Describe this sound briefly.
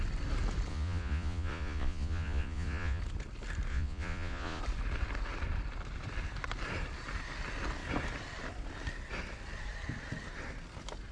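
Skis sliding and scraping over packed snow on a downhill run, with wind buffeting the microphone.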